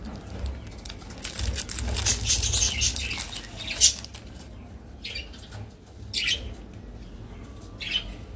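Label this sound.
candy wrapper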